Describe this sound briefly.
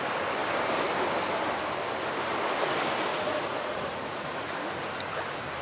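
Ocean waves washing onto the beach.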